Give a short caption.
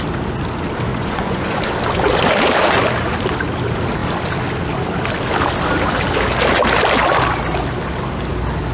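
Small waves washing and lapping against shoreline rocks.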